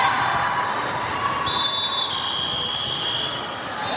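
Volleyball referee's whistle blown once about two seconds in: one long tone that drops in pitch partway through, likely signalling the serve. Behind it is the steady chatter of a crowded sports hall, with a few thuds of balls hitting the floor.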